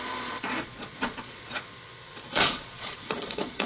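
Plastic front grille of a Toyota Tacoma being pushed back into its mounts: scattered small clicks, one sharp snap about two and a half seconds in, then a quick run of small clicks near the end.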